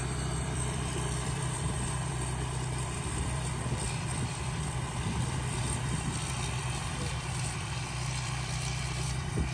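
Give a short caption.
Tracked rice combine harvester running steadily under load as it cuts and threshes rice, its engine hum mixed with rough mechanical noise.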